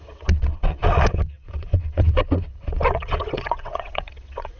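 Water splashing and sloshing against a plastic fishing kayak's hull, with irregular knocks and a steady low rumble.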